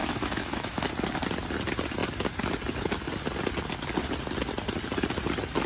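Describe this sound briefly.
Rain pattering on the fabric of a tent, heard from inside, with acorns knocking on it. It is a dense, steady patter of many small ticks with scattered louder knocks.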